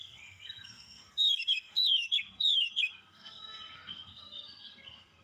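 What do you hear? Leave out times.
Oriental magpie-robin (kacer) singing loudly in repeated phrases of quick, down-slurred whistled notes, with short pauses between phrases and a few sharper, higher notes.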